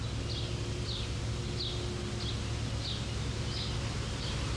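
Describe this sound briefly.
Summer outdoor ambience.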